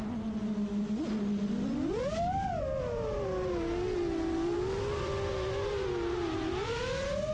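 A 7-inch FPV quadcopter's Emax Eco II 2806.5 motors spinning HQ 7x3.5x3 three-blade props give a whine whose pitch rises and falls with the throttle. It drops low for a second or two, climbs sharply about two seconds in, then wavers. Wind rush on the onboard microphone lies underneath.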